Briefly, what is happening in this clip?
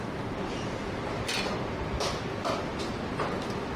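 Metal plating tweezers clicking lightly against a ceramic plate as pieces of seafood are set down: about six short, sharp clicks at uneven intervals.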